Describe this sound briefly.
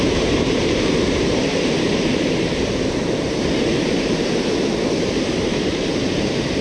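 Steady deep rush of river water pouring over a low-head dam and churning in the whitewater below it.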